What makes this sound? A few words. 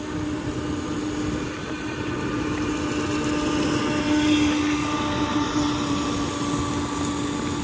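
RC boat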